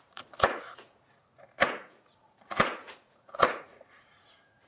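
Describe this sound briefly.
Kitchen knife chopping a fresh bell pepper on a wooden cutting board.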